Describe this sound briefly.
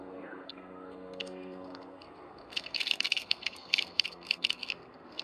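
Jointed wooden rat lure shaken in the hand.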